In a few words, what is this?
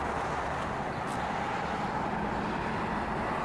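road traffic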